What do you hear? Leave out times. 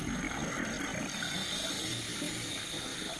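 Muffled underwater rumble of a scuba diver's exhaled bubbles, heard through the camera housing.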